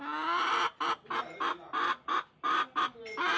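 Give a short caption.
Hens clucking: a rapid run of short clucks broken by a few longer drawn-out calls.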